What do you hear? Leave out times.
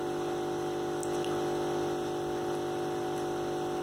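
Aquarium running: a steady hum with water bubbling from an air-driven sponge filter, and a few faint clicks.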